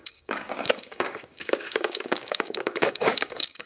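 Crinkling and crackling as a snack canister is opened and its foil seal peeled back: a dense, irregular run of small clicks that starts about half a second in.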